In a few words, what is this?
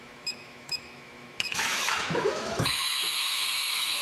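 tool changer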